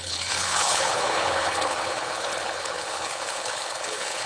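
Achappam batter on a rosette mould sizzling as it is dipped into hot oil: the sizzle swells quickly about a second in, then goes on as a steady crackling fry.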